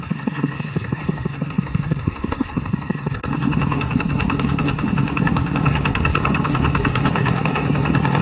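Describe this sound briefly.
Kubota RT140 Plus single-cylinder diesel engine on a two-wheel walking tractor, chugging with an even beat of firing strokes.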